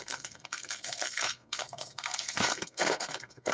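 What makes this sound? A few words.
card wrapper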